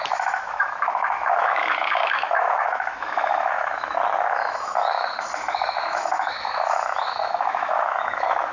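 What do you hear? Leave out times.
A large chorus of many frogs calling together from a pond, a dense unbroken mass of rapid trilling and croaking.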